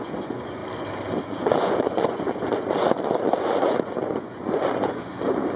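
Rally car engine running while the car waits at a stage start, its loudness rising and falling in irregular swells, with wind buffeting the microphone.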